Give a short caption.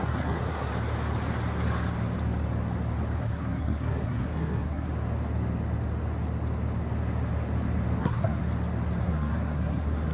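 Diesel engines of an offshore supply vessel running steadily as it passes close by. They make a low, even drone that grows slightly louder as the ship nears, over a wash of water and wind noise.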